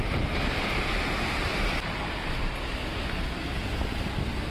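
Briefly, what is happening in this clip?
Wind rushing over the microphone and road noise from a moving car, filmed through an open side window: a loud, steady rush.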